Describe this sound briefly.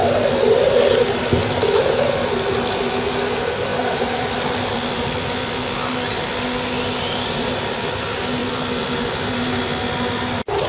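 Radio-controlled Axial AX10 truck driving, its electric motor and gears whining with a steady low hum underneath.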